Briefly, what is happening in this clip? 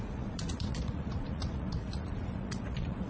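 Typing on a computer keyboard: short, irregular key clicks.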